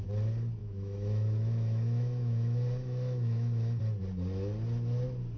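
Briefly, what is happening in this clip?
Chevy S10 pickup's engine heard from inside the cab, revving up and dropping back again and again while the truck is drifted on snow, over a steady hiss of tyre and road noise.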